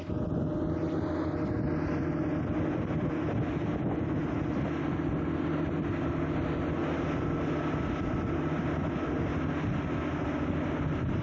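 Motorboat engine running steadily at speed, with wind buffeting the microphone and water rushing past the hull.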